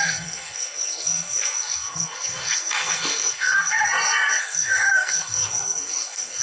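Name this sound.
rooster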